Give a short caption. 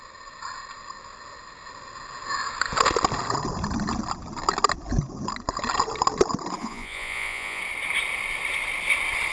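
Wave water sloshing and lapping against a water-level camera housing.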